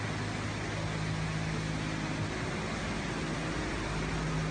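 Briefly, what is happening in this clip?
Touchless car wash machine's high-pressure water jets hissing steadily over a car, with a low steady hum underneath.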